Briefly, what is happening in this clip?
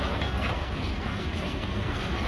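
Freight train of boxcars, tank cars and covered hoppers rolling past at close range: a steady low rumble with a constant patter of wheel clicks on the rails.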